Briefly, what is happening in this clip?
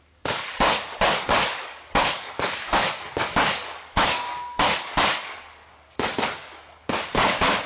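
Pistol shots fired in rapid pairs, two to a target, in a long string of fire.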